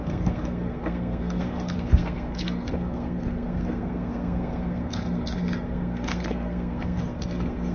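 Close-up chewing and mouth sounds of a person eating, with scattered small clicks of a fork scraping in a foil-lined takeout container, over a steady low hum.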